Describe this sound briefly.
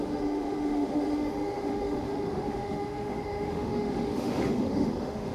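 London Underground 1972 Stock train running between stations, heard from inside the car.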